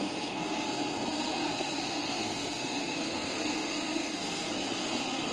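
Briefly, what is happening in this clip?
Boeing Chinook HC4 tandem-rotor helicopter running on the ground with its rotors turning: its twin turboshaft engines and rotors make a steady, loud noise.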